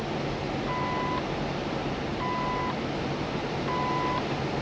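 Dashboard warning beep in a Kenworth T680's cab, one steady tone about every one and a half seconds, as the truck gathers speed downhill. Under it runs the steady drone of the truck's Paccar MX-13 diesel engine and road noise.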